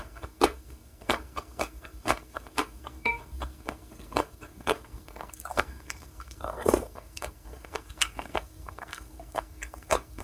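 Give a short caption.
Close-miked eating.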